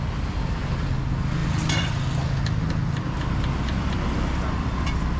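Street traffic: a motor vehicle's engine running close by as a steady low hum, its pitch dropping about two and a half seconds in.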